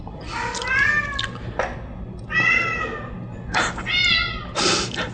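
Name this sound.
cat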